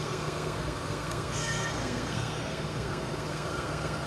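Steady low hum and rumble of a powered-up Amada Aries 245 hydraulic turret punch press idling, with no punching strokes.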